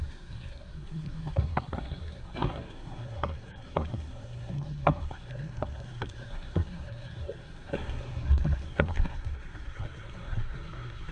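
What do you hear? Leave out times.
Underwater sound heard through an action camera's waterproof housing while a freshly speared red mullet is handled on the spear shaft: water rumbling against the housing, a steady low hum, and many scattered clicks and knocks.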